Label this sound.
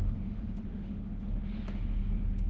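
boat motor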